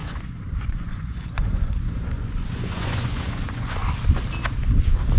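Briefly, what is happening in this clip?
Wind buffeting the microphone, a heavy low rumble that rises and falls, with a few scattered clicks and bursts of rustling.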